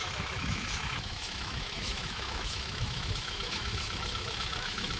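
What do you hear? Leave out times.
Farm tractor's diesel engine running as it drives slowly.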